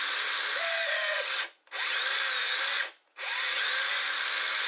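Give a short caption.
Ridgid X2 cordless hammer drill running free under the trigger.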